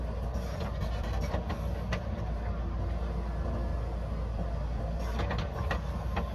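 JCB backhoe loader's diesel engine running steadily as the backhoe arm works, a heavy low rumble. Scattered short knocks and clicks come through about half a second in and again in the second half.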